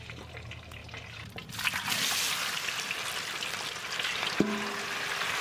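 Paneer cubes frying in hot mustard oil in a large kadai: a quiet start, then a loud, steady sizzle that sets in about two seconds in as the oil bubbles up around the cubes. A short, low, steady tone sounds briefly about two-thirds of the way through.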